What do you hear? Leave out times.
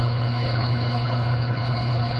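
Emco metal lathe: a steady hum, a quieter pause with a short hiss.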